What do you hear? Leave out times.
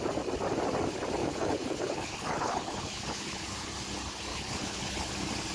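Small motorboat's engine running steadily under way, with the rush and splash of water along the hull and wind buffeting the microphone.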